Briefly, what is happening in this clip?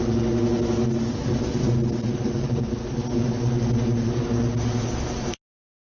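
Ultrasonic cleaning tank running with its liquid-circulation pump: a steady machine hum.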